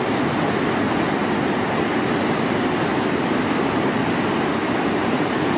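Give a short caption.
Waterfall on a mountain river, heard close up: white water pouring through a rocky chute in a steady, loud rush with no let-up.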